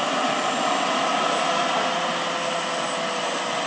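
Model gas-turbine engine (PHT3) of a large-scale Agusta A-109 RC helicopter running, with the helicopter on the ground and its main rotor turning: a steady jet-like hiss with a thin high whine over it.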